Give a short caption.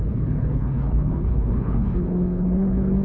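VW Golf 7.5 GTI TCR's turbocharged 2.0-litre four-cylinder engine driven hard on track, its pitch climbing and dropping repeatedly through gear changes, braking and acceleration, over steady road and wind rumble.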